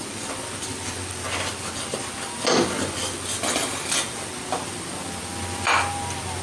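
Two sharp knocks about three seconds apart, each with a short faint ring, from hands working at the raised fuel tank of a motorcycle, over faint room tone.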